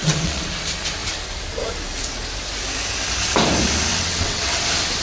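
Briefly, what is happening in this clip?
Tata tipper truck's diesel engine.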